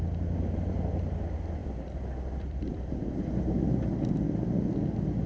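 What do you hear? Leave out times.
Lexus GX 470's 4.7-litre V8 running at slow trail speed, a steady low hum with tyres rolling over packed snow.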